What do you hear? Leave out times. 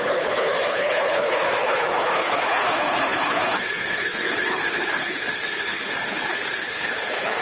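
Fighter jet's engine running in afterburner: a steady roar with a slowly sweeping, swirling tone as the jet passes.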